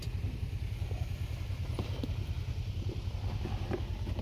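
Off-road vehicle engine running steadily at low revs, a low, evenly pulsing rumble, with a few faint clicks over it.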